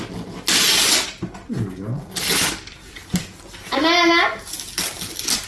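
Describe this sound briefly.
Wrapping paper being ripped off a gift box in several quick tears, with crackling paper between them.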